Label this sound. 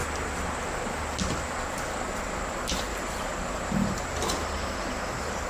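click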